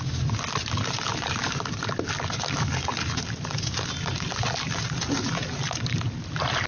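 Wet, gritty sand-cement clumps squeezed and crumbled by hand over a basin of water: a dense, irregular gritty crunching and crackling, with sloshing as the pieces drop into the water. One sharp click stands out about two seconds in.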